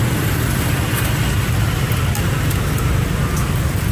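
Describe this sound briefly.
Steady roar of busy city street traffic, a dense low rumble of passing vehicles with a few faint clicks over it.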